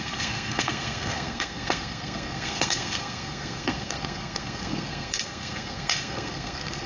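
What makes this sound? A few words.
knocks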